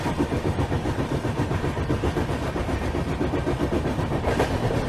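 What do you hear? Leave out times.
Passenger train coach running at speed, heard from an open door: a steady rumble and clatter of wheels on the rails.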